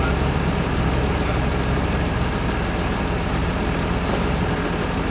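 Four-wheel drive's engine idling steadily, a low even hum that shifts slightly near the end.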